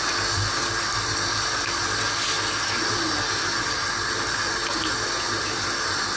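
Tomato and vegetable sauce thinned with hot water, heating toward the boil in a non-stick frying pan and stirred with a silicone spatula: a faint, steady liquid sound with a couple of light ticks.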